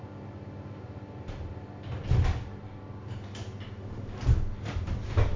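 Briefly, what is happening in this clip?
A door opening into a small tiled bathroom.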